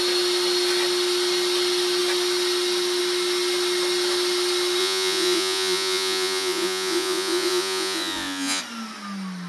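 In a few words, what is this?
vacuum cleaner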